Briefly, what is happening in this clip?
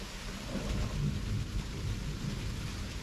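Heavy thunderstorm: a steady hiss of rain with low rolling thunder.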